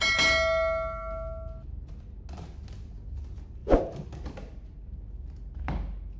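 A metal object clangs and rings for about a second and a half. Then a cardboard box is pulled open, with a sharp rip about three and a half seconds in and softer tearing of packing tape from the cardboard flaps later.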